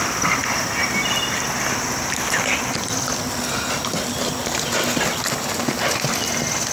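Hoofbeats of a grey thoroughbred on grass, first at a canter and then slowing to a trot, as irregular soft thuds with one sharper knock about two and a half seconds in.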